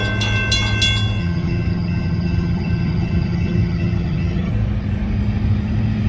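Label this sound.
train horn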